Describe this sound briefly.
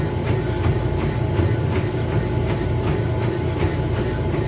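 Treadmill running at speed under a runner: a steady low rumble of the belt and motor with the even, repeating beat of footfalls landing on the deck.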